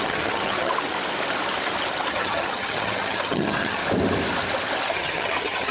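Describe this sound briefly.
Steady rush of flowing water pouring over a small spillway into a canal.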